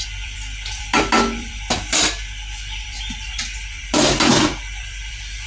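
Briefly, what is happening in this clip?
A spoon and pot knocking in a kitchen.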